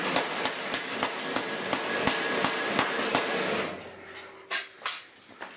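A hammer beating rapidly on a laptop, about three sharp blows a second, stopping about four seconds in, followed by two more blows a second later.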